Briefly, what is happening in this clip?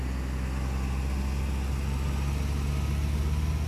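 Heavy diesel engines of a tipper dump truck and a crawler bulldozer running steadily as the truck tips its load of dirt.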